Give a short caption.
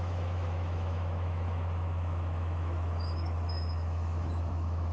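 Bulldozer's heavy diesel engine running steadily under load, with a deep, even note.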